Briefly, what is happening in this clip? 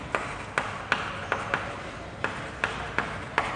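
Chalk writing on a chalkboard.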